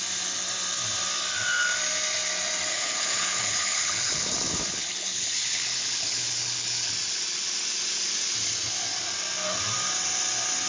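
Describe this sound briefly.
Tormach PCNC 1100 CNC milling machine cutting a brass workpiece: a loud, steady hiss of the spindle and cutter, with lower tones rising and falling over and over as the axes move.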